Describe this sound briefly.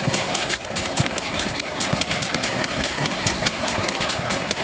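Several antique hit-and-miss stationary gas engines running together, making a dense, steady run of quick strokes.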